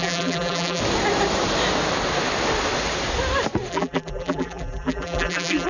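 A wave washing into a sea cave right up to the microphone: a loud, steady rush of water for about four seconds, then broken splashing and knocks as it drains back.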